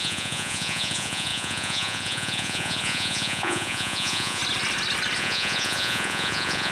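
A small engine running steadily at idle, with a brief sharp sound about halfway through.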